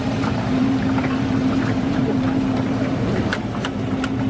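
Steady low machine hum over the hiss of deep-frying oil, with three light metallic clicks of tongs on a perforated steel draining tray from about three and a half seconds in.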